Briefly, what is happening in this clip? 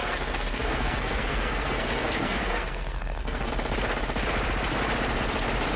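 Film soundtrack of sustained automatic machine-gun fire.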